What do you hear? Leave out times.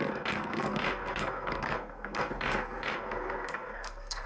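Solid wooden Cuboro cubes knocking and clattering against each other and a wooden tabletop.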